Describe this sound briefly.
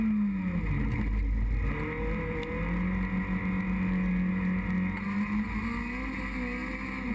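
Racing Citroën Saxo's four-cylinder engine at high revs, heard from inside the cabin. The note holds fairly steady.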